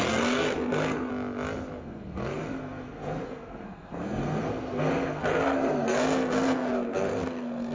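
A car engine revving hard and repeatedly, its pitch dipping and climbing again about once a second as the car slides in donuts, with the rear tyres spinning and smoking on the asphalt.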